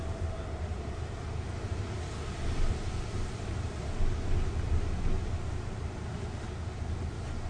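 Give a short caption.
Cabin sound of a Jaguar I-PACE electric car pulling away from a stop.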